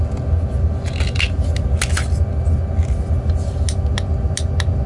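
Irregular small plastic clicks and ticks from a battery-powered soldering iron being handled: its handle twisted shut over the battery and its heat button pressed, with one sharper click about one and a half seconds in.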